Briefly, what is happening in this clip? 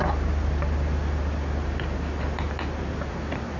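Small hard plastic clicks and taps of LEGO minifigure pieces being handled and set on a wooden table.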